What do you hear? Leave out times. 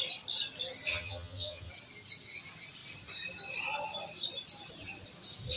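Small birds chirping continuously in the background.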